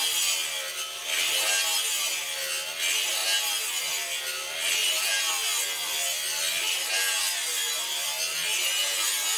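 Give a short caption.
Electric angle grinder with an abrasive disc grinding the steel of a knife blade made from an old chainsaw, a continuous harsh grinding over the motor's whine.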